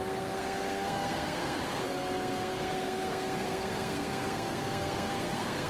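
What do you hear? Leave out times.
Suzuki GSX-R1000's inline-four engine running hard at high revs.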